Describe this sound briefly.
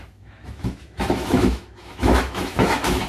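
Unboxing handling noise: a plastic parts packet and a cardboard box being handled and rummaged through, in irregular bursts of rustling with a few knocks.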